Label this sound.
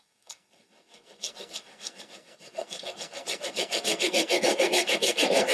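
hand saw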